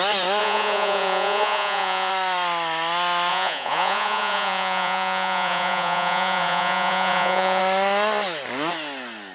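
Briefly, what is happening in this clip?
Husqvarna 560 XP two-stroke chainsaw idling.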